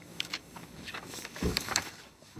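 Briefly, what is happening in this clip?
Footsteps on pavement: a few irregular soft thumps and clicks.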